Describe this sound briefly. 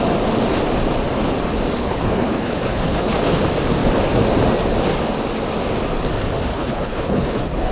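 Wind buffeting the microphone over the steady rush of rough sea and waves, with boat engines running in the background.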